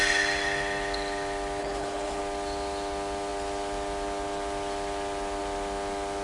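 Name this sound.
electrical hum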